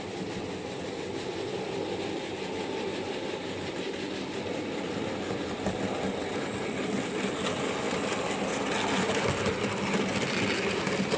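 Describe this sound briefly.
OO gauge model freight train, a Bachmann Class 3F tender locomotive and its wagons, running steadily on the layout's track: a continuous noise of the motor and wheels with fine clicking.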